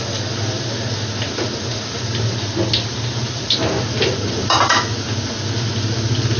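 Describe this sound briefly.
A fritter frying in oil in a steel wok.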